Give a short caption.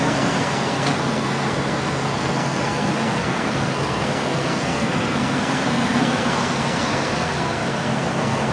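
Steady road traffic rumble.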